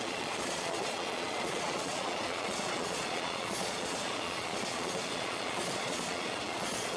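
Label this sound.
freight train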